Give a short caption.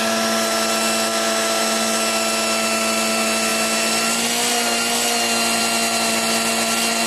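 A motor running steadily, a continuous droning hum whose pitch wavers slightly.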